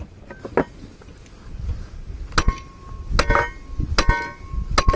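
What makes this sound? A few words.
wood chopping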